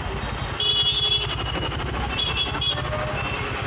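Road vehicle engine running with a low, fluttering rumble, and short high tones about a half and about two seconds in that fit horns sounding in traffic.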